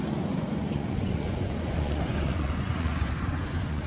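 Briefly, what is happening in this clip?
A 600 cc generator engine running steadily with a low drone.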